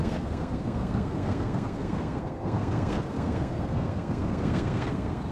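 Airflow rushing over the microphone of a camera mounted on a hang glider's wing in flight: a steady, heavy wind noise with small gusts now and then.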